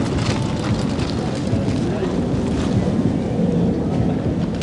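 Outdoor ambience: steady low wind rumble on the microphone with faint, indistinct voices in the background.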